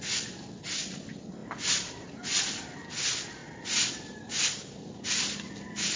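Stiff broom sweeping a wet concrete yard strewn with fallen leaves and flowers: steady rhythmic swishes, about three strokes every two seconds.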